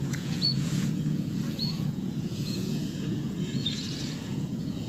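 Short high chirps repeating about once a second, a small bird calling, over a steady low background noise.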